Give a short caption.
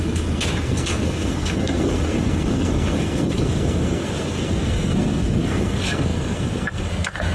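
Volkswagen Amarok pickup's TDI diesel engine running steadily at low revs as it crawls over an off-road obstacle and down metal ramps, with occasional sharp clanks.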